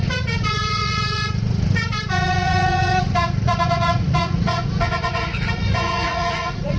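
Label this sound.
bus horn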